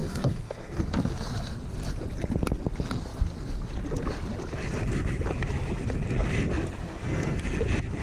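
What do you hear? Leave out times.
Knocks and rattles of fishing gear being handled against a fishing kayak's hull.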